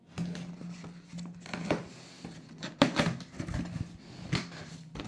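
Cardboard box packaging being handled as it is opened: soft rustling and a few light knocks of cardboard, with a cloth bag being gripped.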